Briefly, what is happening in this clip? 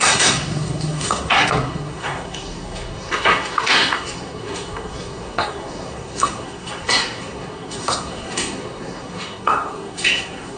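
Kitchen knife chopping yardlong beans on a chopping board.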